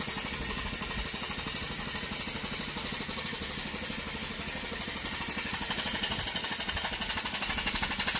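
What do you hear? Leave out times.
Model steam locomotive chassis running fast on compressed air fed through a hose: a rapid, steady machine-gun-like clatter of cylinder exhaust beats and moving rods, with strong air hiss.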